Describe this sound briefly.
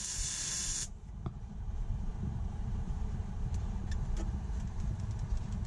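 Electric welding on the car's floor pans.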